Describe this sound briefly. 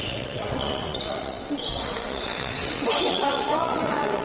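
A basketball being dribbled on a hardwood gym court, the bounces echoing around a large hall, over the talk and calls of players and onlookers.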